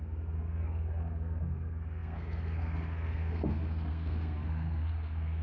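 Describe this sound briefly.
Crawler excavator's diesel engine running steadily, with a few sharp knocks as old wooden railway sleepers are dropped into its bucket.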